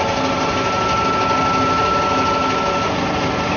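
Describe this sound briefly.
Pump motor of a hydraulic valve pressure-test bench running steadily as it pressurises a clamped ductile iron gate valve for leak testing.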